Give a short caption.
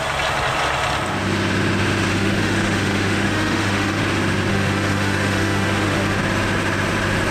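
Large Case IH Steiger and Quadtrac four-wheel-drive tractor diesel engines running under load while pulling tillage and seeding implements across a field, in successive clips.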